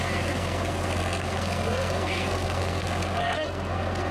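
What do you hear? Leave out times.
Skid-steer loader engine idling with a steady low hum while water pours from its raised bucket and splashes onto a man and the pavement.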